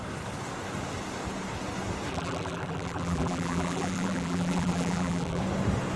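ATR-72 twin turboprop climbing out after takeoff: the rushing noise of its engines and six-bladed propellers with a steady low hum that grows stronger about three and a half seconds in, mixed with wind buffeting the microphone.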